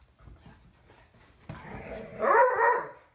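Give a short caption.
Two dogs play-wrestling, barking and yipping in short bunched bursts.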